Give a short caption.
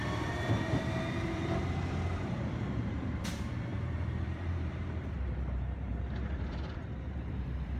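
Garbage truck's engine and drivetrain whine as it pulls away.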